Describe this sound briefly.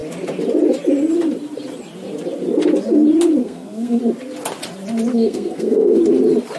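Pigeons cooing: low, throaty coos repeated over and over, sometimes overlapping.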